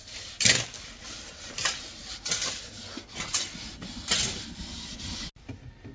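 Several short rubbing or scraping sounds, four in all, over a low background hiss, cut off abruptly near the end.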